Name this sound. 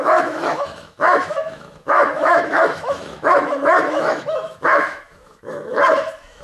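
dog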